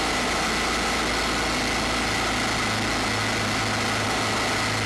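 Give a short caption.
Motorcycle engine running steadily at cruising speed, mixed with wind and road noise on a camera mounted beside the front wheel. Loud and even throughout, with no change in engine pitch.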